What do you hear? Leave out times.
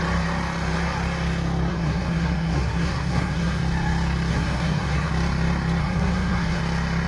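Walk-behind garden tiller's small gasoline engine running steadily while tilling soil.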